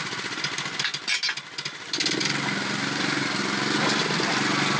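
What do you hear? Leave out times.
The small 5.5 hp engine of a JärnHästen tracked carrier running steadily as the machine drives down off a trailer.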